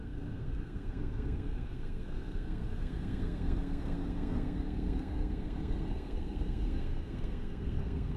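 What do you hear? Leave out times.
Honda CRF300L Rally's single-cylinder engine running as the bike rides along, under a heavy low rumble.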